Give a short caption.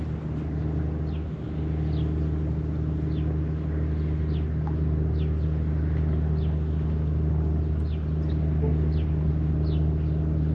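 A steady low machine hum drones throughout.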